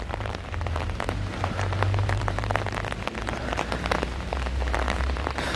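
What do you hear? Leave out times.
Rain falling on an umbrella overhead, heard as many sharp drop hits, with gusty wind rumbling on the microphone.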